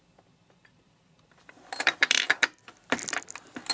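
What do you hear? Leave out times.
A hand-operated reloading press being cycled.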